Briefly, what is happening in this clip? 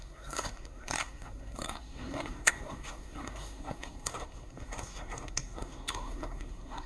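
A person biting and chewing crisp raw vegetables close to the microphone: a run of crunches.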